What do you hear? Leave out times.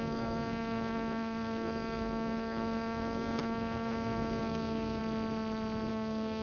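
Steady buzzing drone of an FPV flying wing's electric motor and propeller, heard through the hissy audio of the 5.8 GHz video link. Its pitch dips and shifts slightly a few times.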